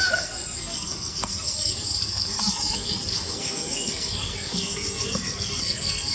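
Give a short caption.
A chorus of insects chirping steadily in repeated high, pulsed trains.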